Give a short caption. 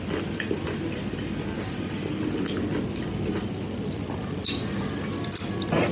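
A person chewing a mouthful of salsa-soaked nachos close to the microphone.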